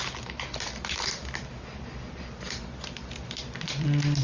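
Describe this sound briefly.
Kit Kat's plastic candy-bar wrapper crinkling in irregular clusters of crackles as it is handled and pulled open.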